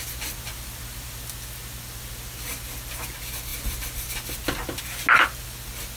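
Paintbrush strokes on a canvas: faint, scattered swishes of brush against the painted surface, with one brief, much louder scrape a little before the end.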